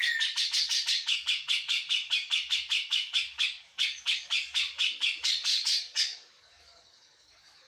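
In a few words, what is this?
bulbul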